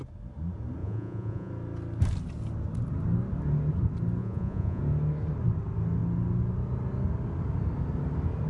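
Audi A6 3.0 TDI's V6 diesel engine at full-throttle launch-control acceleration from standstill, heard inside the cabin. The engine note climbs in pitch in steps through the gears, with a sharp thump about one and a half seconds in as it shifts into second.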